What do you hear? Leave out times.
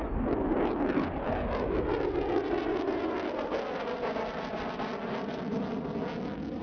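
Lockheed Martin F-35A fighter flying past overhead.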